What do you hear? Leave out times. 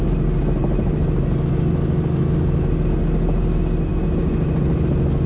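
Helicopter in flight: a loud, steady drone of engine and rotor, with a faint high whine that slowly drifts lower.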